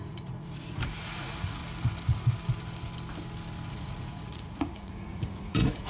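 Msemen flatbread dough sizzling in a hot nonstick frying pan, with small crackles. About five and a half seconds in comes a louder scrape as a spatula slides under the cooked bread to lift it.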